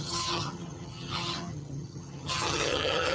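Rubbing and scraping handling noise on the microphone of a hand-held recording device as it is moved and operated, in uneven rustling stretches over a faint steady low hum.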